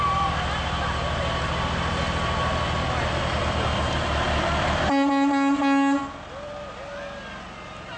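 Diesel engine of a semi-truck tractor running close by as it rolls past, then a single blast of its air horn about five seconds in, lasting about a second and the loudest sound here. After the horn the engine sound falls away and quieter crowd voices remain.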